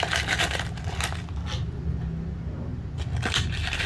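A foil-lined plastic snack wrapper crinkling as it is handled and opened. The rustling is dense for about the first second, then thins to a few separate crackles.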